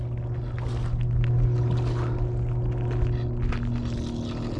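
A baitcasting reel being cranked against a hooked striped bass, with many faint, irregular clicks. A steady low hum runs underneath throughout.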